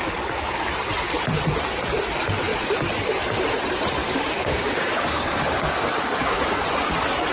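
Shallow rocky creek running under a footbridge, a steady rushing of water, with a few scattered soft knocks of footsteps on the bridge's wooden boards.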